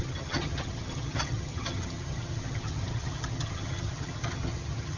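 Scattered light clicks and taps from a wheeled metal hardtop hoist as a Jeep Wrangler hardtop is lifted and moved on it, over a steady low hum.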